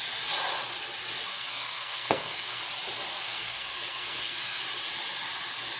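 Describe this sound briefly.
Air-conditioner cleaning acid fizzing as it eats into an aluminium drink can in a glass: a steady hiss.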